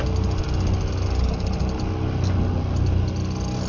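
Boat engine running steadily at trolling speed, with a fast, even ticking of a fishing reel over it that stops about three seconds in.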